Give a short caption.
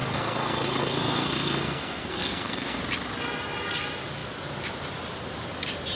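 Busy street ambience: traffic running past with several short vehicle horn toots, and voices in the background.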